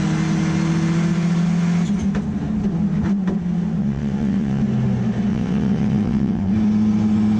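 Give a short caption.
Mazda RX3 race car's turbocharged rotary engine heard from inside the cabin, pulling hard through the gears with a pitch drop at each gear change.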